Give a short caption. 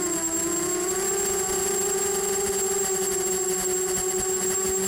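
Diatone Blade 250 quadcopter's brushless motors and propellers buzzing loudly in flight, heard from the onboard camera.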